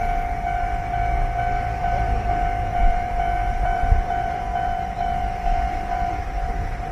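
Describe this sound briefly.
Railway level-crossing alarm ringing steadily as a train approaches: one unbroken, slightly pulsing tone over a low rumble.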